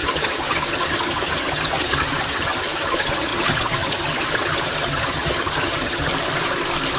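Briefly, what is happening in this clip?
Small forest stream running over stones.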